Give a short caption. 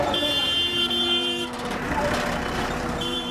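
Vehicle horns honking repeatedly in busy street traffic, in a string of short blasts and longer held toots, mixed with men's voices.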